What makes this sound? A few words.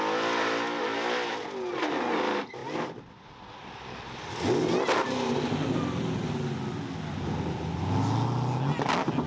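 car engine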